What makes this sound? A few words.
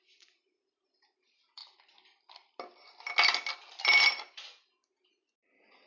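glassware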